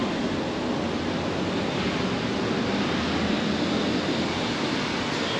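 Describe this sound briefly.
Heavy rain pouring steadily, a dense even hiss.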